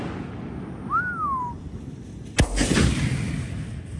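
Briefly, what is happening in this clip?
6-inch canister shells fired in succession from fiberglass mortar tubes.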